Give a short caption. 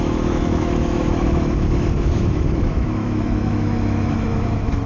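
Yamaha TW200's single-cylinder four-stroke engine running under way, with wind rushing over the helmet camera.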